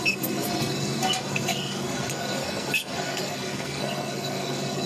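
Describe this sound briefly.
Several sharp metal clinks and knocks as a lathe's three-jaw chuck is worked with a steel chuck key and a differential spider cross is shifted in its jaws, over a steady machine hum.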